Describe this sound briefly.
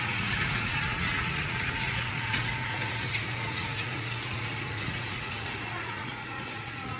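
HO scale model diesel locomotive running on its track, pulling freight cars: its small electric motor whirs with light clicking from the wheels on the rails.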